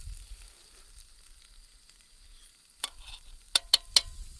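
Metal utensil clinking and scraping against a metal camping cook pot, with a quick run of four sharp clinks in the second half, over a low rumble.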